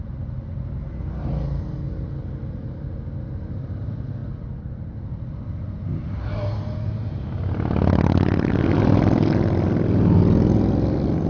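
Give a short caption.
A motorcycle engine idling low.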